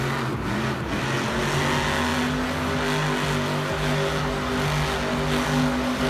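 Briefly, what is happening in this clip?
Scooby-Doo monster truck's engine revving hard while the truck spins donuts in dirt.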